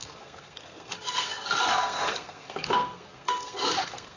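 Spoon stirring and scraping beef, onions and masala frying in a pot, several strokes from about a second in, some with a faint ringing note from the pot, over a steady sizzle. This is the bhuna stage, browning the meat in its masala before the stock goes in.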